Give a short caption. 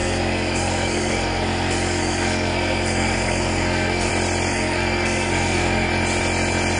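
Air compressor running steadily, feeding an air-powered paint spray gun whose hiss comes and goes with the spray strokes.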